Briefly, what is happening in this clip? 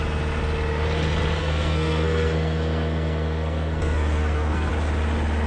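Kioti DK40SE compact tractor's diesel engine running steadily as the tractor maneuvers with its front-loader grapple.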